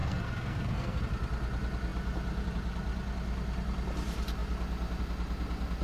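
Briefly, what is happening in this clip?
Suzuki Carry DD51T kei truck's small three-cylinder engine idling steadily, heard from inside the cab.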